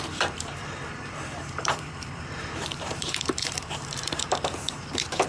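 Plastic wire loom and wires being handled, crackling and clicking as the wires are worked into the loom: a scatter of irregular small clicks and rustles.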